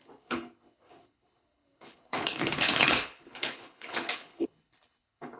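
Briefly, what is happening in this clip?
A tarot deck being shuffled by hand: irregular bursts of cards rustling against each other.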